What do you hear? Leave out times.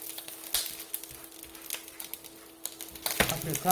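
Gloved hands crinkling a plastic bag and handling mini sweet peppers in a tray, giving a few sharp rustles and taps over a steady low hum.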